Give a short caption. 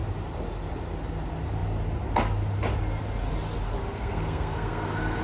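Diesel engine of a KiHa 200 'Nanohana' railcar drumming steadily as the train rolls slowly into the platform.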